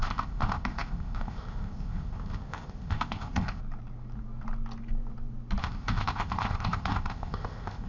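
Typing on a computer keyboard: quick runs of keystrokes with short pauses between them, over a faint steady low hum.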